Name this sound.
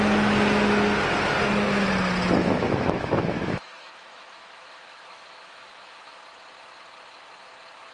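truck engine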